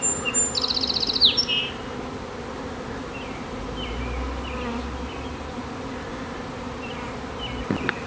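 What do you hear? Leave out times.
Steady buzzing of a honey bee swarm flying around a hive box as it is being hived.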